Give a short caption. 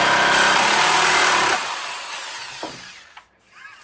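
Corded electric jigsaw cutting into a hard wooden plank.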